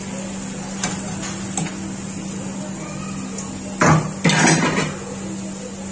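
A plate and wire skimmer being handled in the kitchen: a couple of light clicks, then two louder clattering knocks about three and a half seconds in, over a steady low hum.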